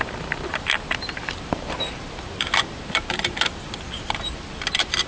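A sharp metallic click about a second in, then a few clusters of lighter clicks and rattles: a bolt-action rifle being worked and handled between shots.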